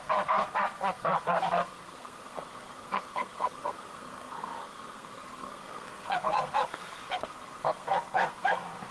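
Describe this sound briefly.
A flock of white domestic geese honking in repeated bouts of rapid, pulsing calls, with short pauses between the bouts.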